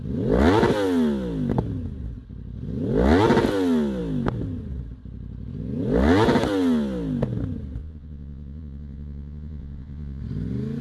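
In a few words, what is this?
motorcycle engine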